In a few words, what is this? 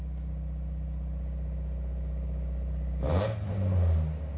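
car engine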